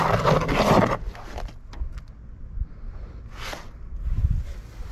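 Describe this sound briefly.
Shovel scooping wet concrete in a wheelbarrow.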